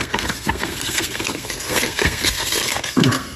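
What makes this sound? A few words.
plastic wrapping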